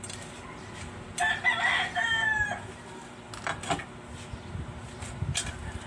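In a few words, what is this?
rooster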